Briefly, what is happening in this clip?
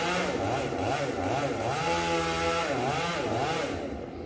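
Chainsaw cutting through the trunk of a yang (dipterocarp) tree.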